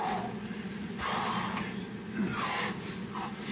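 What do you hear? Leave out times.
Heavy, forceful breathing from burpee exertion.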